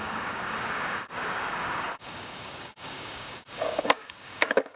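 Steady rushing street noise with no clear tones, broken off abruptly about every second as short clips change. Near the end there are several short, sharper sounds.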